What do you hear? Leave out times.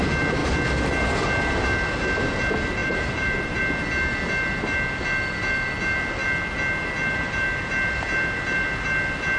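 Freight cars rolling across a grade crossing, rumbling and clacking over the rails.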